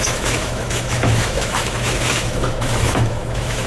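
Plastic bubble wrap and a poly mailer bag crinkling and rustling as they are handled and unwrapped, with irregular sharp crackles.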